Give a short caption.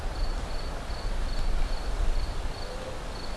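Summer woodland ambience.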